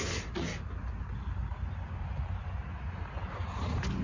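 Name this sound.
handling noise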